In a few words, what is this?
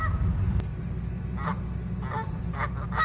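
goose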